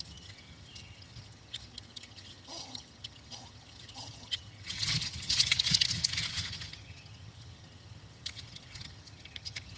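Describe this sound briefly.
Gray squirrels and chipmunks feeding on peanuts right at the microphone: scattered light clicks and taps as nuts and paws hit the rock.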